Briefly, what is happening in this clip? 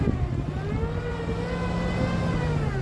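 Tow truck's engine revving hard and held high while its wheels spin in deep snow, the truck stuck.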